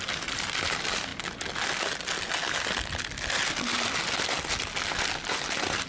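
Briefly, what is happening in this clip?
Clear plastic bags crinkling steadily as hands handle a packet of small bagged diamond painting drills, with sharper crackles scattered through.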